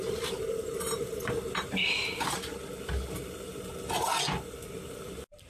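Metal kitchen utensils, likely tongs, clinking and knocking against an iron tawa griddle while rotis are turned, a handful of separate clinks over a steady low hum; the loudest comes about three and a half seconds in.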